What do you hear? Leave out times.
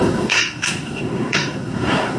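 Scattered clicks, taps and short scrapes of hands handling a Bell & Howell 8429 Super 8 camera: its metal folding grip swung out.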